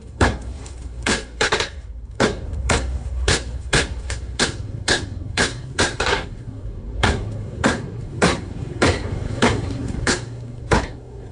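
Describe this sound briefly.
Hand hammer forging a red-hot bearing-steel knife blade on an anvil.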